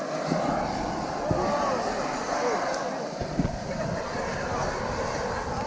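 Indistinct voices of people talking over a steady rushing noise, with a low rumble that cuts in suddenly twice.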